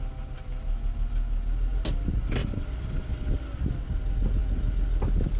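BMW E36 M3 engine running as the car moves off, with a steady low rumble. Several sharp clicks and knocks come in from about two seconds in.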